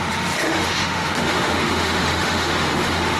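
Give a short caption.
John Deere tractor engine running steadily, heard from inside the cab.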